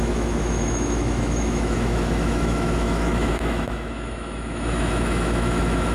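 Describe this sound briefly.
Heavy rotator tow truck's diesel engine running steadily while its boom holds and positions a tall bell-tower pillar.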